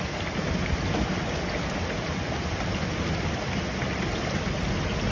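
Steady rain falling on a street, a soft, even hiss with a low rumble underneath.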